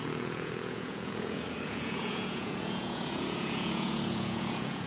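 Road traffic on a bridge: motorcycle and car engines passing close by, a steady engine drone over tyre and traffic noise.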